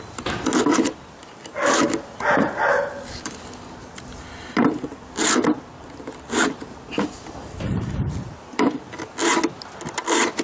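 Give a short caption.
Round file rasping across the cutters of a chainsaw chain during hand sharpening: short strokes, often two at a time per tooth, with pauses as the file moves on to the next cutter.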